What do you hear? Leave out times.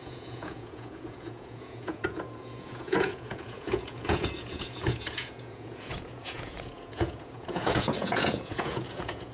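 Irregular clicks, knocks and rattles of the plastic cabinet and chassis parts of a Candle JCTV0500 5-inch colour TV being handled and pried apart by hand as its power-supply transformer board is loosened.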